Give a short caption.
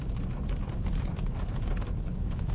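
Car driving on a wet highway in rain, heard from inside the cabin: a steady low road rumble under a hiss of rain and wet tyres, with raindrops ticking on the windscreen.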